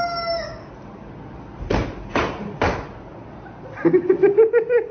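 A toy mouth whistle gives one short honk, then a leather belt lashes three times, sharp slaps about half a second apart. About four seconds in come roughly a second of rapid stuttering squeaks.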